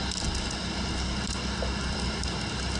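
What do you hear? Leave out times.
Underwater sound picked up by an action camera in its waterproof housing on the seabed.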